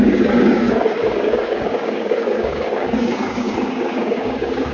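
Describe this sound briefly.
Industrial blender running steadily, churning a wet mash of moistened feed, cooked chicken, vegetables, egg and water, with a steady motor hum under the sloshing of the liquid.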